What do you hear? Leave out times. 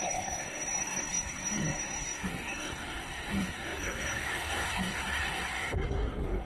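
A passenger train running slowly into a station, heard from the carriage: a rumbling run with a few knocks from the wheels and a thin, steady high squeal.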